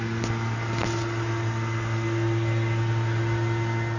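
Steady low electrical hum, with two faint clicks about half a second and a second in.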